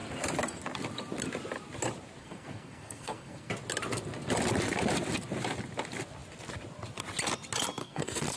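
Footsteps along a paved street, with scattered light clicks and rattles at irregular intervals.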